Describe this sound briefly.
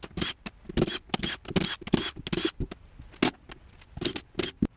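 Metal parts of a JATCO JR403E automatic transmission being handled on a steel workbench during teardown.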